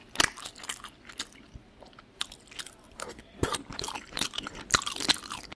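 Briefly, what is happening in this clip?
Mock-ASMR noises made right against a microphone.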